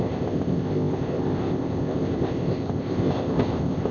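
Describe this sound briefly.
Passenger train running at speed, heard from on board: a steady loud rumble of wheels on the rails with scattered clicks over rail joints.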